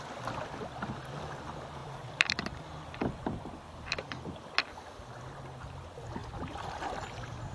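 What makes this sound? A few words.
kayak paddle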